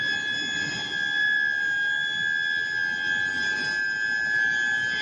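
6000 kW IGBT billet induction heater whining steadily at one high pitch while heating a glowing billet, with a low noisy rumble of plant machinery underneath.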